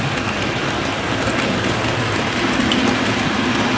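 Model railway freight train running past at speed: a steady rattle of the wagons' wheels rolling over the track, getting a little louder about halfway through.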